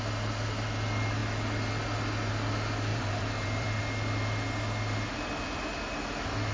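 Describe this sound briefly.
Tormach CNC lathe hard-turning a hardened steel dowel pin with a cubic boron nitride insert, dry and throwing red-hot chips. The sound is a steady low hum with a thin high whine.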